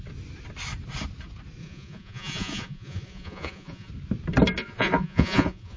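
Plastic fish-measuring board knocking and scraping against the plastic kayak deck as it is shifted into place, with a short scrape about halfway and a cluster of louder knocks near the end.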